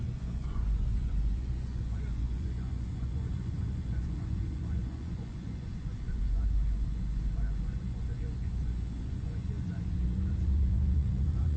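Heavy truck's diesel engine heard from inside the cab at low road speed, a steady low rumble that swells and eases a few times as the driver works the throttle in slow traffic.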